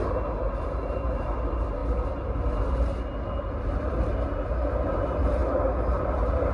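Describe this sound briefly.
Tram running along its track, heard from inside its rear cab.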